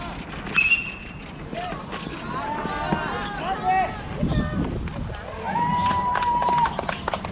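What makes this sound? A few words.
baseball bat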